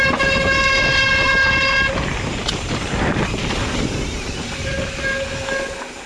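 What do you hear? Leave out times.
Mountain bike disc brakes squealing under hard braking: three long, steady, high-pitched howls.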